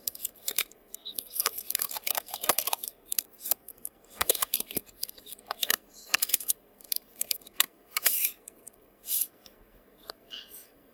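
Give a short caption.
Computer keyboard typing in quick, uneven runs of clicks, after a few single mouse clicks.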